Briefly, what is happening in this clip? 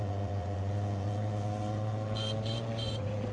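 Small motorbike engine running under way, its pitch climbing as it accelerates and dropping as it eases off, several times over.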